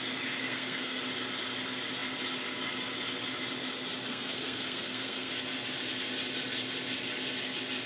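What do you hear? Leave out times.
N-scale model freight train running on the layout: a steady mechanical whirr and fine clatter of locomotive motors and small wheels on the rails.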